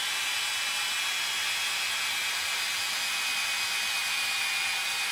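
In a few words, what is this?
electric drill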